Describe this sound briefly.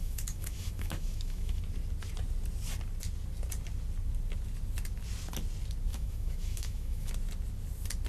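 Trading cards being handled and sorted on a tabletop: scattered light clicks and taps as cards are picked up, shuffled and set down, over a steady low hum.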